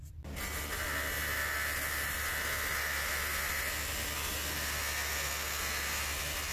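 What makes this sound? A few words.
buffing wheel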